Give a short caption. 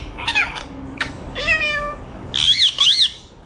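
Yellow Indian ringneck parakeet calling at its reflection in a mirror: a string of short calls, each rising and falling in pitch.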